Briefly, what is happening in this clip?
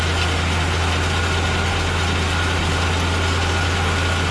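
Case CS150 tractor engine running steadily under load while pulling a power harrow and seed drill combination, heard from inside the cab. A thin, steady high whine sits above the low engine note.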